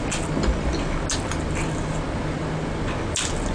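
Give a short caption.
Close-miked chewing and wet mouth smacks of someone eating stir-fried sundae and tripe with glass noodles, with a few sharper clicks now and then, over a low steady hum.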